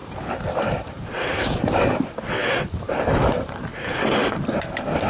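Mountain biker breathing hard while riding, in soft swells about once a second, with scattered sharp clicks and knocks from the bike over the trail.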